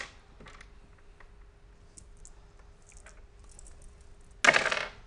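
Gaming dice rattled in a hand and rolled onto a wooden table, making scattered small clicks, with one short, loud noisy burst about four and a half seconds in.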